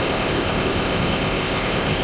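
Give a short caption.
E7 series Shinkansen train pulling into the platform and slowing to a stop. The rumble of the passing cars fades as it slows.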